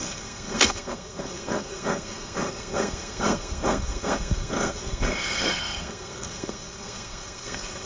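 A sharp crack as the wooden hive super is broken free of the box below, then a run of soft puffs about two a second from the bee smoker's bellows, with a brief buzz of bees in the middle.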